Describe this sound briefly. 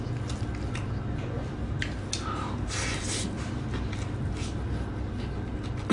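A metal spoon scraping and clinking against a metal serving pan as rice is scooped up and eaten, with scattered short mouth and chewing sounds.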